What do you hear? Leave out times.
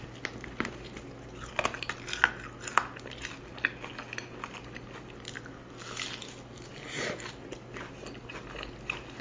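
Close-miked crunching and chewing of crispy seasoned fried chicken drumsticks, with many sharp crunches scattered irregularly.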